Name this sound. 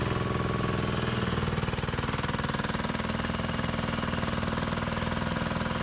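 diesel engine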